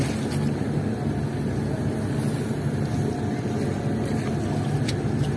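Boat engine running steadily with a low, even rumble.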